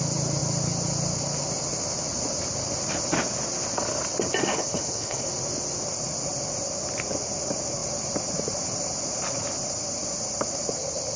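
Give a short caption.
A steady, high-pitched chorus of forest insects, unbroken throughout.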